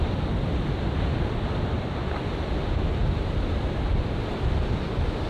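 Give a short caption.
Steady wash of breaking ocean surf.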